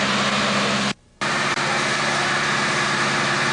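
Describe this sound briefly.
Steady engine hum under a loud, even hiss, as from a fire engine's engine and pump running while hose streams spray water.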